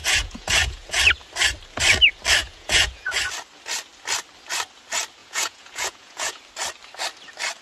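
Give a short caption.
Root being rubbed on a handheld grater.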